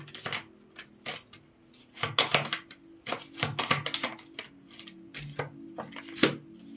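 Tarot cards being shuffled by hand: a run of irregular soft clicks and slaps as the cards slide and tap together.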